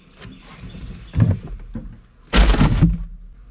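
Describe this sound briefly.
Knocks, thuds and scraping of gear being handled inside a small flat-bottom fishing boat. It starts with a few sharp knocks.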